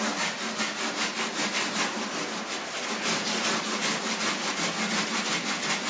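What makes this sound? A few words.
sanding block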